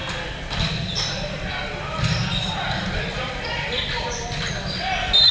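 Volleyball-gym ambience of players' voices and balls bouncing on the hard court, then a short, shrill referee's whistle blast near the end.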